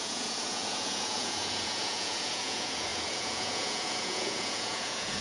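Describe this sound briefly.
Steady, loud hiss of compressed-air workshop equipment running without a break, the noise weighted toward the high end.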